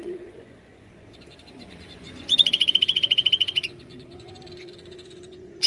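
Greater green leafbird (cucak ijo) singing: a loud, rapid, buzzing trill lasting over a second, then a shorter, higher burst near the end, over a faint steady low hum.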